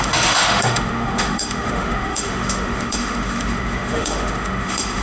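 Kitchen knife slicing a layered butter cake, the blade tapping sharply on the ceramic plate at the end of each cut, about six times at roughly one every three-quarters of a second.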